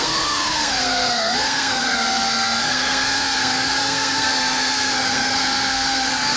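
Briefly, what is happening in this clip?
FPV quadcopter's brushless motors and propellers whining steadily, recorded by the onboard action camera.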